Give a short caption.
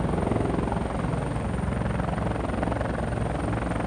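Rotors and motors of a small remote-controlled camera helicopter buzzing steadily in flight, with a constant thin high whine above.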